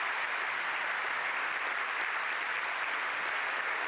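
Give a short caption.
A large audience applauding steadily, one long unbroken round of clapping.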